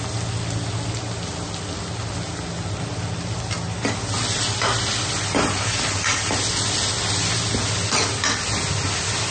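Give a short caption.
Sliced onions sizzling in hot oil in an iron kadai while a metal spoon stirs them, scraping and knocking against the pan at irregular moments.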